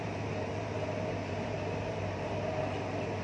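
Steady background hum and hiss, unchanging, with no snips or clicks from the shears.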